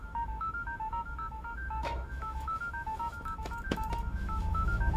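A fast, unbroken run of touch-tone dialing beeps, about five a second, each beep a pair of tones. A couple of sharp knocks come at about one and a half and three and a half seconds in, and a low drone swells up under the beeps near the end.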